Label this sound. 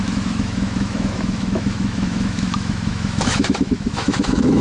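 dirt bike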